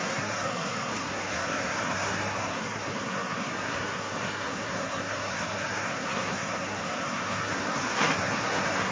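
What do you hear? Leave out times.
Caterpillar 315C hydraulic excavator running steadily while its bucket tears into a wood-frame house. Boards and framing crack and splinter, with a few single sharp cracks.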